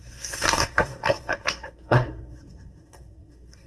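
A tarot deck being shuffled by hand: about two seconds of rustling card flicks and sharp snaps, ending with one louder slap of the cards.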